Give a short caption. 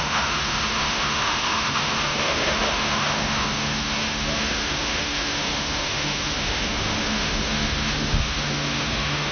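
High-pressure washer jet spraying water onto a car's body panels and wheels, a steady loud hiss, with a low steady hum underneath.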